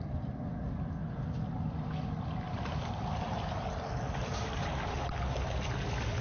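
Shallow seawater sloshing and splashing as a person wades through it carrying a wet cast net, growing louder as he comes closer, over a steady low rumble of wind on the microphone. A single sharp click about four and a half seconds in.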